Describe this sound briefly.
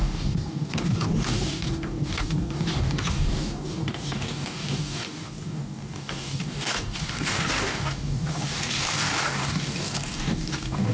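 A walleye being netted and brought into an aluminum boat: splashing at the surface, with knocks and rattles of the net and gear against the hull, over a steady low hum.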